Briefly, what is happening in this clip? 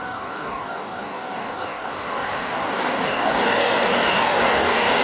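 Japanese level-crossing warning bell ringing steadily.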